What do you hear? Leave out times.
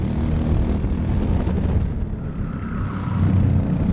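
Briggs & Stratton LO206 single-cylinder four-stroke kart engine running hard at racing speed.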